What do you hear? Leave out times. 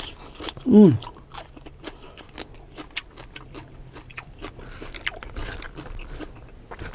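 Close-up crunching and chewing of raw lalapan greens, many small crisp crunches in a row.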